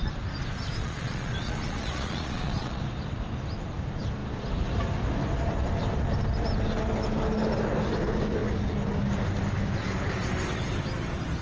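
Outdoor ambience of insects buzzing and chirping steadily, with low wind rumble on the microphone and a faint hum that swells in the middle.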